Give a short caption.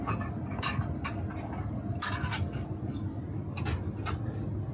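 Scattered light clinks and knocks of stainless steel trays and a mixing bowl as a raw beef patty is dredged in flour and dipped in beaten egg, over a steady low hum.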